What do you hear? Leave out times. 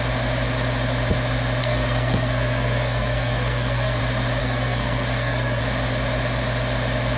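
Seagate Barracuda ES.2 ST31000640SS 1TB 7200 rpm hard drive spinning with a steady hum.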